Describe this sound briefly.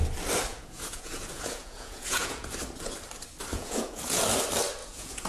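Hands working dense foam packaging inserts out of a box, with irregular rubbing and scraping as the foam is pulled and slid free.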